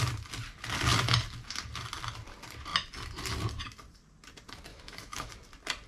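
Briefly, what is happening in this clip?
Knife sawing through the crisp fried batter crust of breakfast rolls.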